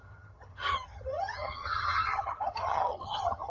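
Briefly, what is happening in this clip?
Excited voices shouting and laughing.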